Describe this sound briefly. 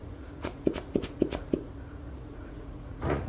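A basketful of plush dog toys tipped out onto the floor and handled.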